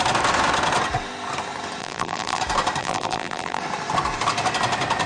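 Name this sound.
food processor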